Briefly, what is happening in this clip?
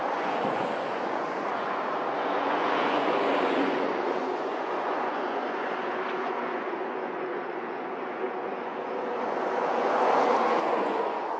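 Road traffic passing over the bridge.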